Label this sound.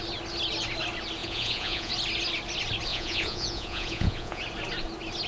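birds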